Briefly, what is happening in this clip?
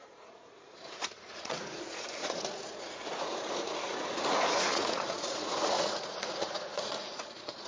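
Skateboard wheels rolling on concrete, with sharp pops and landing clacks of the board.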